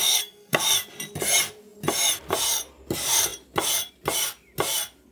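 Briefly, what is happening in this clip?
Hand wire brush scrubbing rust off an old iron axe head, a rasping scrape.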